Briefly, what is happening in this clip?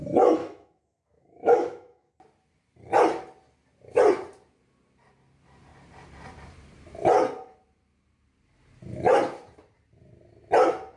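A young Rottweiler, nine months old, barking.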